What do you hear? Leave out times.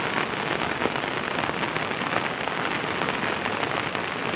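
Heavy rain falling steadily, an even unbroken hiss with no single drops or knocks standing out.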